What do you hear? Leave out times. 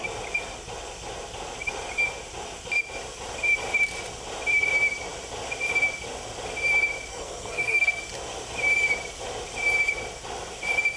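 Steam locomotive standing with a steady hiss of escaping steam.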